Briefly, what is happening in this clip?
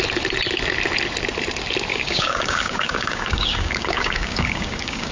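Tea being poured from a porcelain teapot into a glass, a trickling pour, with a few light clinks later on.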